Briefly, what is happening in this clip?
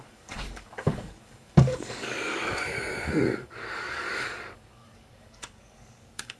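Handling noise from a split-open BMW key fob: scattered sharp clicks and rattles of small hard plastic and metal parts, with a few short scraping rustles.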